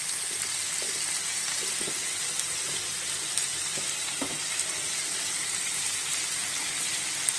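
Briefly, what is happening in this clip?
Sliced onions sizzling in hot oil in a non-stick frying pan, with a few scrapes and clicks of a metal spatula stirring them.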